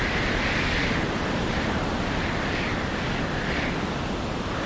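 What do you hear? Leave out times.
Storm at sea: a steady rush of wind and breaking waves, with gusts that swell and fall away.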